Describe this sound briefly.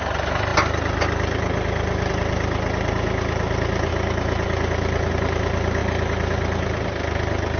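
Mahindra 295 DI Turbo tractor's diesel engine running steadily at raised speed while its hydraulics tip a loaded trailer, with three short sharp knocks.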